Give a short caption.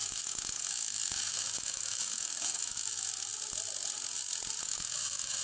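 MAG (gas metal arc) welding arc crackling and hissing steadily during a vertical-up fill pass on 12 mm steel plate, run at 16.5 volts and 3.2 metres per minute wire feed. A steady low hum runs underneath.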